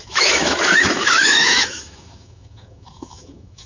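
Radio-controlled truck driving over dirt and grass: a hiss of tyres and motor with a short rising whine about a second in, cutting off suddenly after about two seconds.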